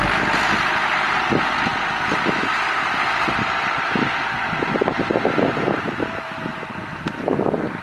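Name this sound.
tractor engine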